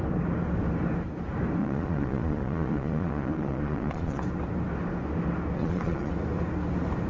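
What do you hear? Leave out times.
Ring rolling mill running steadily as it rolls a red-hot steel ring blank into a tapered roller bearing outer ring: a loud, continuous mechanical drone with a steady low hum.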